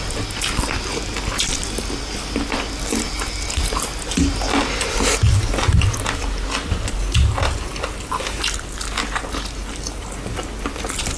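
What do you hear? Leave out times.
Close-miked chewing and biting as two people eat rice and chicken pieces with their hands: irregular wet clicks, smacks and small crunches, with a few soft low thumps.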